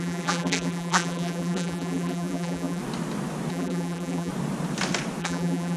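A few faint, sharp clicks at uneven intervals, clustered about half a second in and again near the end, over a steady low hiss.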